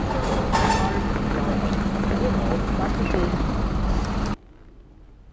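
Street noise with a truck engine idling as a steady hum and people talking nearby. It cuts off suddenly a little under four and a half seconds in, leaving only a faint, quiet room tone.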